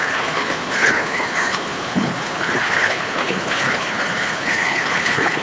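Crows cawing repeatedly and faintly, a harsh call every second or so, over faint street background.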